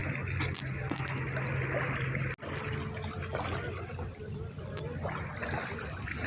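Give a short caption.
Small waves lapping and trickling against the rocks at the river's edge, with scattered small splashes.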